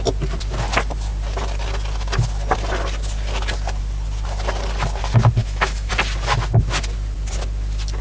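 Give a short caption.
Paper and a bound book block being handled on a workbench.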